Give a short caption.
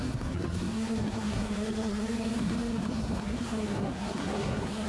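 3DR Iris+ quadcopter's electric motors and propellers giving a steady hum, heard close from its onboard camera as it hovers. The pitch wavers as the motors adjust and dips briefly a few times, with wind rushing over the microphone.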